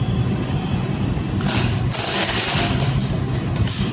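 Dip belt's metal chain rattling and scraping against weight plates as they are hooked on and lifted off the floor, loudest a little after two seconds in, with a sharp clink just before the end.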